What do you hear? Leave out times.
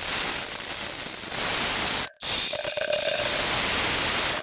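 Small round sugar sprinkles pouring in a steady stream into a glass, a dense rattling hiss of tiny balls hitting glass and each other.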